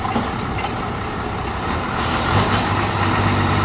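Forklift engine running as the forklift drives across the yard, getting louder about halfway through as it picks up revs, with a hiss coming in at the same moment.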